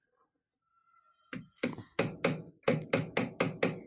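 A quick series of about a dozen metal knocks, roughly four to five a second and each with a short ring, starting about one and a half seconds in: light hammering taps driving a stuck linear guide bearing block off its rail.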